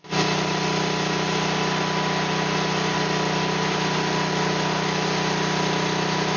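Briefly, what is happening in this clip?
Portable metal-roofing roll forming machine running with a steady hum.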